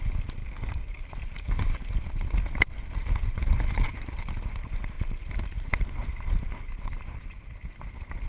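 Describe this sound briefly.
Mountain bike riding fast down a rocky singletrack, recorded on a GoPro Hero HD: a steady rumble of wind on the microphone and tyres on stone, with frequent sharp knocks and rattles from the bike over bumps.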